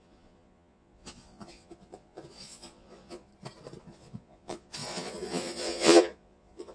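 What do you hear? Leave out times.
Handling of a wooden jigsaw puzzle box: scattered clicks and rustling of the wooden box and tissue paper.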